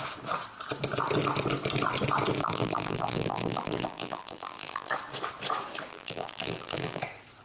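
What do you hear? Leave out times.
French bulldog licking and lapping at a pup cup of whipped cream.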